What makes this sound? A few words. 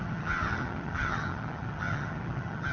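crow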